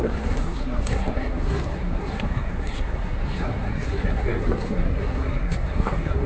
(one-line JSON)
{"title": "Max-Joseph-Platz, Munich, Germany - Navigation", "date": "2014-05-11 12:38:00", "description": "Walking through the different buildings and streets, Pedestrians and tourists, Navigation", "latitude": "48.14", "longitude": "11.58", "altitude": "527", "timezone": "Europe/Berlin"}